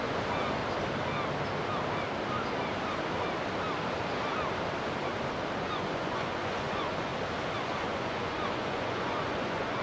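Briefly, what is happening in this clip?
Sea surf washing onto a sandy beach.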